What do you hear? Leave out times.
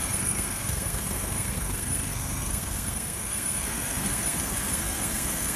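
Coast Guard MH-65 Dolphin helicopter in flight, heard from aboard: a steady rotor and turbine din with a thin high whine over it.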